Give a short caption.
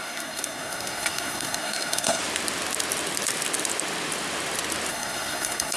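Wood campfire crackling.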